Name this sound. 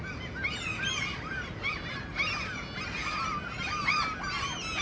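birds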